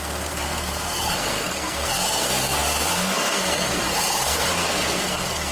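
Ford 200 straight-six idling on its first run after being rebuilt, the idle slightly uneven; twice the sound swells with a rush of hiss, in the middle and again about a second later.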